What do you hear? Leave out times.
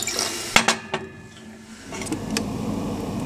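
Drink being poured into a glass and glassware handled: several separate bursts of pouring liquid and a few sharp glass clinks.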